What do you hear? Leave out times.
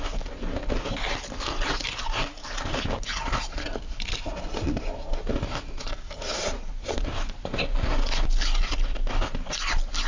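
Chewing and biting of soft, powdery freezer-frost ice: a dense run of crisp crunches and crackles, with a metal spoon scraping through the ice in a steel bowl.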